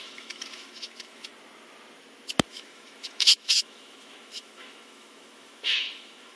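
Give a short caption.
Wooden planks clacking against a concrete floor as they are laid down.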